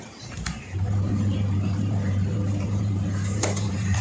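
A steady low hum, as of a motor or fan, that drops out for about the first second and then returns and holds. Faint soft rustles from a deck of tarot cards being shuffled by hand.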